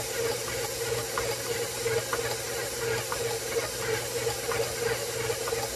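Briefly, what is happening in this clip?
Electric stand mixer running steadily with a dough hook kneading bread dough in a stainless-steel bowl: an even motor hum with faint light ticks.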